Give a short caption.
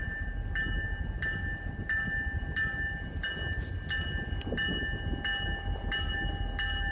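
MBTA F40PH diesel commuter locomotive approaching with a steady low rumble.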